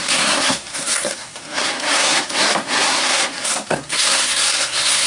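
Rustling of clear plastic wrapping and scraping of cardboard in irregular strokes as a boxed upright vacuum cleaner is worked loose from its packaging, with one sharp knock about four seconds in.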